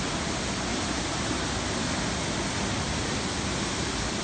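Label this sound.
rushing water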